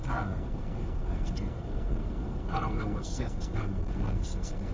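Steady low road and engine rumble of a car driving at highway speed, heard from inside the cabin, with a voice speaking in snatches over it.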